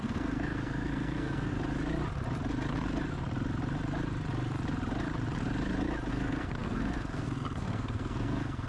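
Dual-sport dirt bike engine running hard on the trail, heard from the rider's seat. Its pitch rises and falls over and over as the throttle is worked.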